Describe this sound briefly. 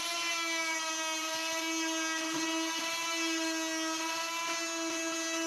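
Oscillating multi-tool fitted with a putty-knife scraper blade running at a steady buzzing pitch, the blade scraping old carpet glue and padding off a hardwood floor with irregular scratchy clicks.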